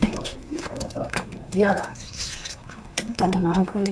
芳苑鄉芳中村, Changhua County - digging oysters
A group of old women are digging oysters
Zoom H6 MS
Fangyuan Township, 芳漢路芳二段, 8 March 2014, 14:22